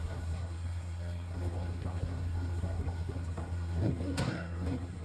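Induction cooktop running with a steady low hum while a wooden spatula stirs sauce in a nonstick pan, with faint scraping ticks. A sharp knock with a brief ringing tone comes about four seconds in.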